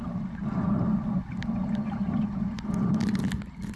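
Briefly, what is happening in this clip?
Muffled underwater rumble from a camera held below the surface while snorkelling.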